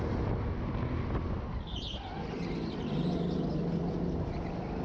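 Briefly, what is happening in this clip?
Go-kart engine heard from on board, running hard and rising and falling in pitch as the kart accelerates down the straights and slows for the corners.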